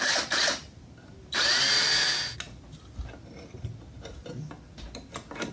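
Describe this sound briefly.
Cordless drill/driver driving a screw into a metal electrical box.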